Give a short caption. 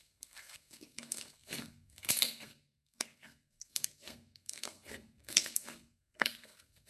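Green glue slime mixed with sequins and small beads being kneaded, squeezed and stretched by hand: a dense, irregular run of sticky crackles and pops.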